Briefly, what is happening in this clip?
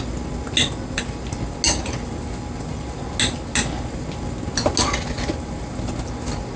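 A metal fork clinking against a ceramic bowl while sardines are mixed with onion and pepper, with about a dozen sharp, irregular clinks.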